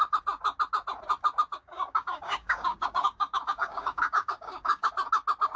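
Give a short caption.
Chukar partridge calling.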